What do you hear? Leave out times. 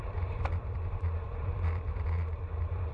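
Steady wind rush buffeting the microphone of a handlebar-mounted camera on a road bike moving at about 25 mph in a racing pack, with tyre and road rumble underneath. Scattered short clicks and knocks come from the bike and the road.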